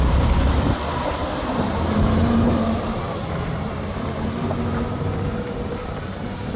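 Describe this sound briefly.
FL958G wheel loader's diesel engine running under load as it pushes rock and dirt, its pitch stepping up and down with the throttle.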